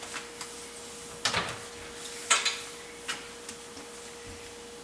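Scattered light clicks and taps of a spoon against a blender jar while the smoothie is being tasted, with a couple of louder knocks about one and two seconds in. A faint steady hum runs underneath.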